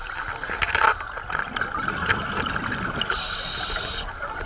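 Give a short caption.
Scuba divers breathing through regulators underwater.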